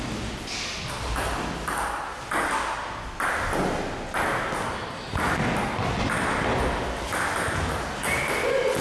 kjz big palais, gotha, tischtennis im saal - tischtennis im saal
kinder spielen tischtennis im saal des kinder- und jugendzentrums big palais.